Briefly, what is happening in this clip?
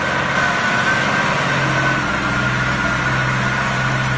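Massey Ferguson 6716S tractor engine working as the tractor pushes and climbs the silage clamp with a buckrake, its note rising and falling with the load.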